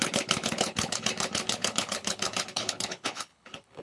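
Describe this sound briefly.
Plastic wind-up hopping toy running on a hard surface: its clockwork spring motor and hopping feet give a rapid ticking clatter.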